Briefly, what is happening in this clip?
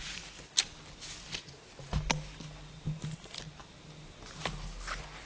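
Sheets of paper being handled as pages are read: scattered rustles, taps and small knocks.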